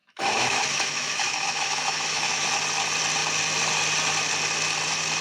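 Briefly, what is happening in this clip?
Small electric blender's glass grinding jar running, milling a dry mix of salt and chillies into a fine powder.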